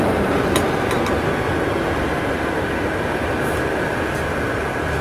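A steady mechanical rumble with a faint steady whine on top, over which metal hand tools clink lightly a couple of times on a brass pipe fitting early on.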